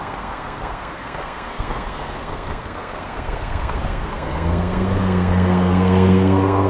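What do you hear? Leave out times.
A tram running through city street traffic.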